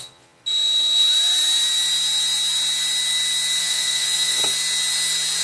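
Power drill driving a toggle bolt's machine screw through a wood block into drywall: a short trigger blip, then under a second in a steady whine as the screw is run in continuously.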